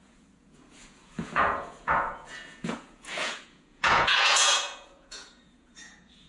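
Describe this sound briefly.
Metal clanks and rattles of bolts and a steel suspension crossmember being fitted and bolted to a Chevy C10 truck frame by hand, in short bursts with pauses.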